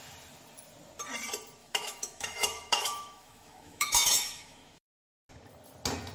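A steel ladle clinking and scraping against a steel pot as boiled vegetables are scraped out into a steel kadhai: a quick run of sharp metallic clinks over about three seconds. The sound then cuts out for half a second.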